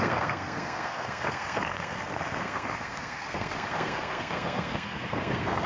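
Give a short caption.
A truck passing close by and pulling away down the road, over a steady rush of wind on the microphone.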